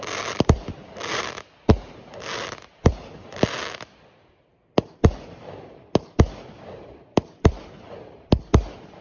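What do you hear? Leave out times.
A consumer fireworks cake firing a rapid string of aerial shots.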